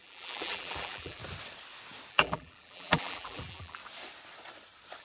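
Rustling and handling noises, with two sharp clicks a little under a second apart about halfway through.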